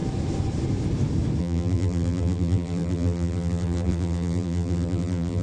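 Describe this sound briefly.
Boeing 777-200ER jet engines heard from inside the cabin, spooling up for takeoff.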